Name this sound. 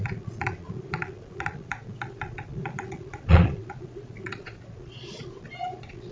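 control panel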